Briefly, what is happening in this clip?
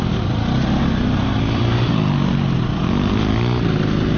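Husqvarna 300 two-stroke dirt bike engine revving up and down over and over while riding single track.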